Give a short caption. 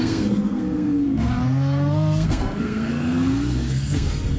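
A revving engine starts suddenly, its pitch sweeping up and down several times over a steady low rumble.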